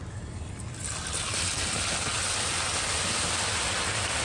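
Chopped raw garlic scraped into hot vegetable oil in a wok: a loud frying sizzle starts about a second in as the oil bubbles up, then holds steady.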